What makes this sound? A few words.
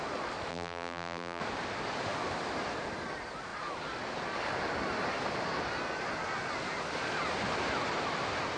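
sea waves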